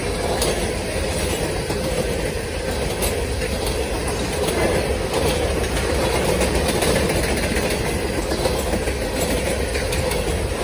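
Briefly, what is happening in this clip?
Norfolk Southern freight train of open-top hopper cars rolling past: a steady rumble of steel wheels on the rails, with wheels clacking over rail joints.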